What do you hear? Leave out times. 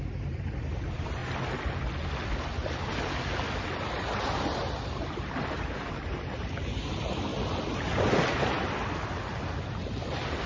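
Wind buffeting the microphone over the wash of waves.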